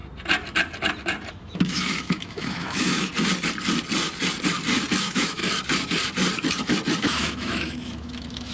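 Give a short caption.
Hand scrubbing of an old painted aluminum boat hull, in long runs of rapid back-and-forth rubbing strokes, with pauses between runs.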